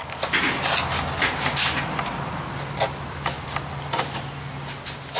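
Thin plywood servo mount being pushed and wiggled into a fibreglass pod for a snug test fit: faint scattered clicks and scraping of wood against fibreglass, over a faint low hum.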